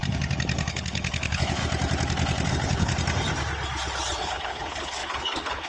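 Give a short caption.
Massey Ferguson tractor's diesel engine running steadily under load as it pulls a tine cultivator through the soil.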